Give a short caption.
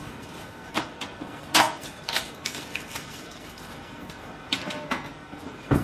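Blue packing tape being peeled off a new Epson L805 printer, with rustling plastic wrap and knocks of hands on the printer's plastic body.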